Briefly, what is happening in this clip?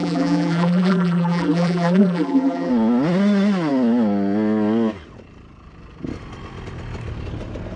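KTM SX 125 two-stroke motocross bike engine being ridden, its pitch rising and falling with the throttle.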